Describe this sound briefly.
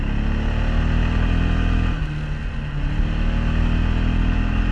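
Arctic Cat 454 ATV's single-cylinder four-stroke engine running under way on the trail.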